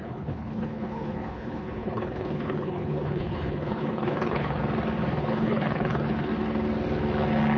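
Several helicopters flying close together, their engines and rotor chop steady and growing louder as they approach, loudest near the end.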